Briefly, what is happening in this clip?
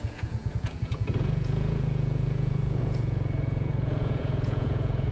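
Motorcycle engine being started.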